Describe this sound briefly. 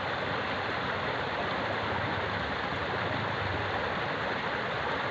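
Shallow rocky stream rushing and splashing over small cascades between stones: a steady, even rush of running water.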